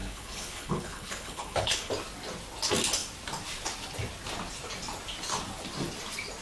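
Vizsla puppies scrambling over a person's lap and the floor of a wooden whelping box: scattered light clicks and scuffles of paws and claws, with soft rustling.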